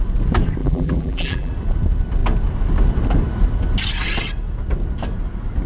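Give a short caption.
EMD GP9 diesel locomotive rolling along the track: a heavy, steady low rumble of engine and wheels with occasional sharp clanks.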